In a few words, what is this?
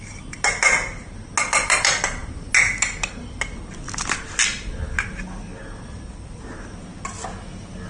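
plastic toy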